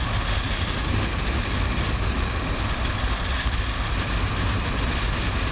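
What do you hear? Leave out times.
Freefall wind noise: a steady, loud rush of air buffeting a helmet-mounted camera's microphone during a skydive, heaviest in the low rumble.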